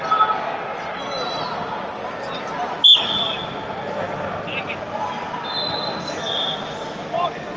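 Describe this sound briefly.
Wrestling shoes squeaking again and again on the mat as two wrestlers scuffle on their feet, over the low murmur of a large hall.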